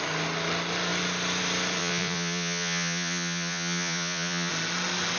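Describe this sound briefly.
Diesel farm tractor engine at full throttle pulling a weight-transfer sled.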